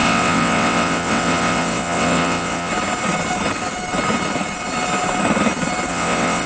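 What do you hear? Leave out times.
Aérospatiale Gazelle SA341F2 helicopter's Turbomeca Astazou IIIC2 turbine running steadily on the ground with its rotor turning: a constant high-pitched turbine whine over the rotor noise.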